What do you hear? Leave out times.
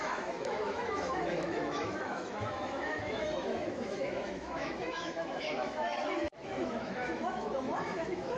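Several overlapping voices chattering in a large hall, with no single voice standing out.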